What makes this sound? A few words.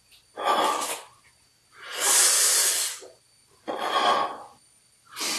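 breathing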